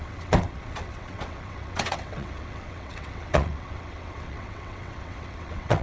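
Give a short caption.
Rear-loading garbage truck's engine idling steadily.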